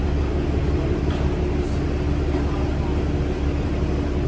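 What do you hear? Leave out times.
Cabin noise inside a New Flyer D40LF diesel city bus underway.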